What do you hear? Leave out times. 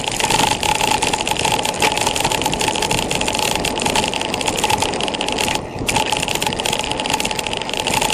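Wind buffeting a rider-mounted camera's microphone, with mountain bike tyres rumbling over a dirt downhill trail.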